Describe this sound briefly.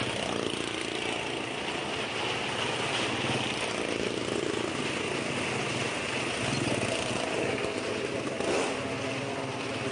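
A motorcycle engine and a car engine running at speed as they circle the wall of a well-of-death drum.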